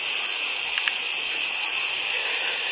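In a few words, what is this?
background hiss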